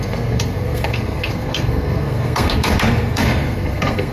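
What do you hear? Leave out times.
Steady low hum from the stove, with metal tongs clicking and scraping against a frying pan as spaghetti, cabbage and bacon are tossed.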